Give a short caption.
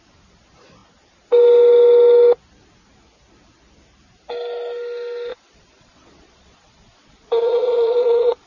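Telephone ringback tone as Google Voice tries to connect the call.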